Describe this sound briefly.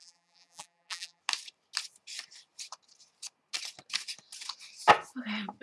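A deck of tarot cards being shuffled by hand.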